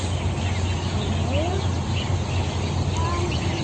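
Outdoor ambience: a steady low rumble with faint bird chirps and a few short rising bird calls, the calls clustering near the end.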